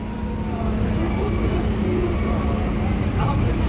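Indistinct background voices over a steady low rumble and a faint steady hum.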